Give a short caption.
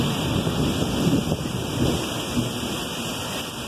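Heavy Florida downpour pouring steadily in a thunderstorm.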